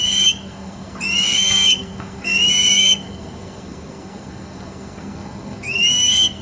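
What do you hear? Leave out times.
Osprey calling.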